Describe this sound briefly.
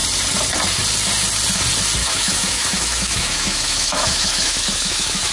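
Beef steaks sizzling in butter in a nonstick grill pan, a steady frying hiss. A few light clicks come through it.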